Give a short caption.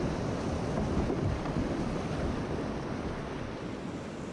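Rushing whitewater and splashing around a kayak running a shallow, rocky rapid, picked up by a helmet-mounted action camera with wind buffeting its microphone.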